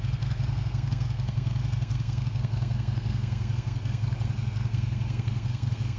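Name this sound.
motorcycle engine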